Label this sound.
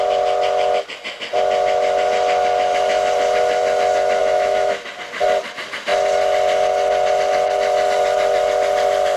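steam locomotive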